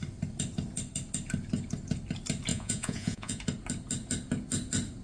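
Metal fork beating eggs in a glass baking dish, the tines clicking against the glass in a quick, even rhythm of about five strokes a second, then stopping shortly before the end.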